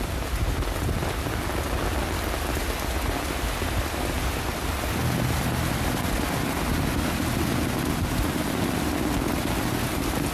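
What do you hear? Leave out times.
Heavy rain falling on a flooded street, a steady hiss.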